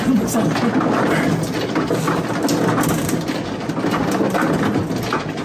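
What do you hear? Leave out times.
An automatic mahjong table at work: tiles clatter as they are pushed in, and the table's motor runs while it shuffles and raises new tile walls. Voices murmur in the background.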